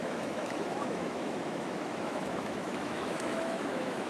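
Steady rush of a flood-swollen river pouring over a weir, a constant churning of high water.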